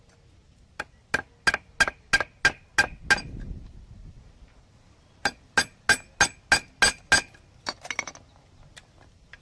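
Hammer striking a nail used as a punch to hole a small heart-shaped metal spear-gun barb resting on a wooden block: two runs of sharp, ringing metal-on-metal blows about three a second, roughly eight from a second in and about seven more from five and a half seconds in, then a few lighter taps.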